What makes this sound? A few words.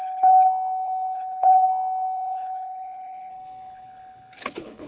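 car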